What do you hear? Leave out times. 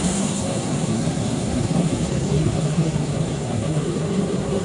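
Loud, steady drone of a polypropylene spunbond nonwoven fabric production line running: blowers, electric motors and rollers making a continuous mechanical noise with a high hiss and a few steady hums.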